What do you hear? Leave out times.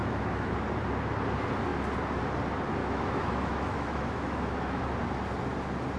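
Steady rushing noise with a low hum beneath it, unchanging throughout, like a running blower or air handler.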